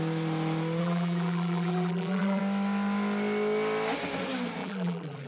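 Turbocharged Honda K24A2 four-cylinder making a pull on a hub dyno: the engine note climbs steadily under load for about four seconds with a thin high whine over it, then the throttle closes and the revs fall away, with a sharp pop about a second later.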